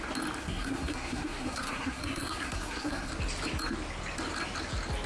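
Light, irregular metal clicks and scraping as a small M6 hex bolt with a lock washer is turned out of a tool grinder's wheel flange by hand.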